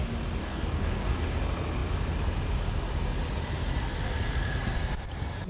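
Steady outdoor street noise: a continuous low rumble and hiss of road traffic. It changes abruptly about four and a half seconds in, just before a man starts talking.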